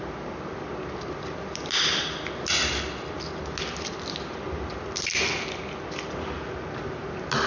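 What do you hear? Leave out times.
Store-bought slime being handled with bare hands: a plastic tub opened and the slime stretched and dropped into a glass bowl, giving about ten sharp, sticky pops and squelches spread through the stretch.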